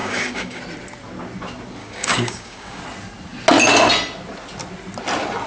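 Kitchen clatter while a sandwich is made: a knife, jars and a plate knocking and clinking on the counter, with one sudden loud clatter about three and a half seconds in.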